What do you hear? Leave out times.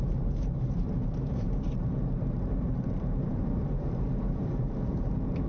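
Steady low road and engine rumble of a moving car, heard from inside the cabin while driving.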